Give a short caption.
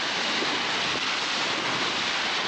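Baltic Sea surf washing onto a sandy beach.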